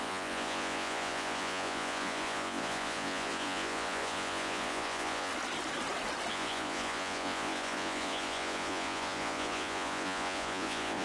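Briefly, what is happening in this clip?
Shallow river water rushing and trickling over rocks.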